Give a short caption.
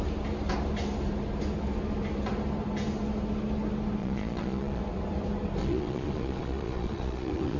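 Cabin noise of a 2022 Eldorado National Axess transit bus under way: a steady low rumble with a drivetrain whine that shifts in pitch and a few short rattles.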